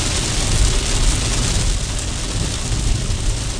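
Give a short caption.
Steady road and rain noise heard from inside a car driving on a wet road in a heavy downpour.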